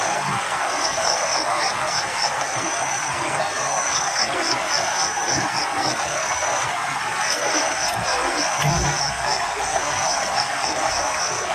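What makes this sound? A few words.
insect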